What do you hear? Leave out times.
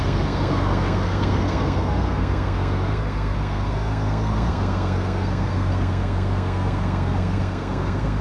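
Sport motorcycle engine running under the rider, with road and wind noise.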